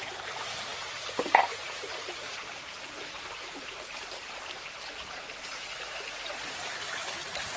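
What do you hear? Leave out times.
Shallow stream running and trickling over stones.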